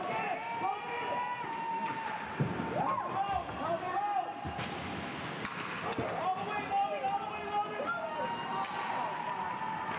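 Spectators in a hockey rink shouting and cheering, several raised voices overlapping with no clear words. A few sharp clacks of sticks and puck on the ice cut through.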